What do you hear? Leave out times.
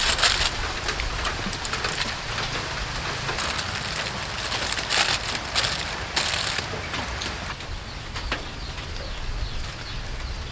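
Aluminium foil crinkling and crackling as hands fold and crimp it shut into a packet over a tray, in loud bursts with short gaps.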